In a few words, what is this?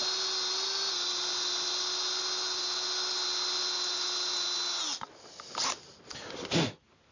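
cordless drill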